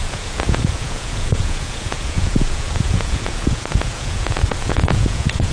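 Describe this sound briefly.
Irregular light knocks and thumps over a low rumble.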